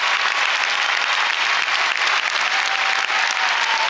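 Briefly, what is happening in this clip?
Large crowd in an arena applauding steadily, a long ovation.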